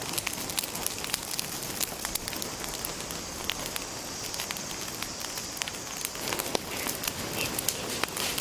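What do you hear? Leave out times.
Open fire of dry leaves and sticks burning, crackling steadily with many quick sharp snaps and pops.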